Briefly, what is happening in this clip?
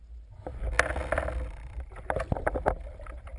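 Underwater sound picked up by a camera mounted on a speargun as a freediver swims: water rushing and bubbling past the housing, with scattered knocks.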